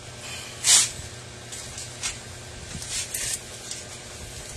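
Low steady hum with a short hiss about half a second in, fainter hissing a little past the middle, and a click near the end.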